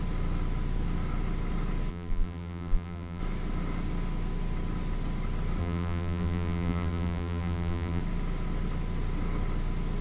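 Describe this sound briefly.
A steady low hum, with four sharp light clinks of a utensil against a bowl spread through it.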